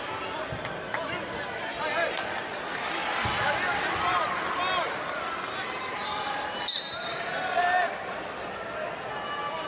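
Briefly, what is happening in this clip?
Voices of coaches and spectators shouting across a large arena during a wrestling bout, punctuated by short referee's whistle blasts.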